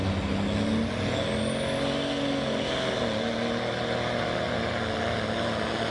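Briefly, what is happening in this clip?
Semi truck's diesel engine working hard under load while pulling a sled.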